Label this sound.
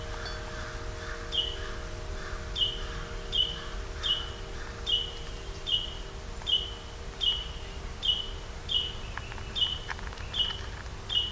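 bird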